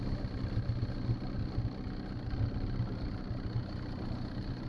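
Small boat's outboard motor running steadily as the boat moves off, pushing up a wash at the stern.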